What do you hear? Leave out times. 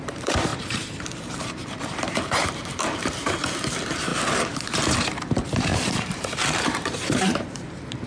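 Plastic shrink wrap and the cardboard of a trading-card box being torn open, crinkling and ripping in irregular bursts.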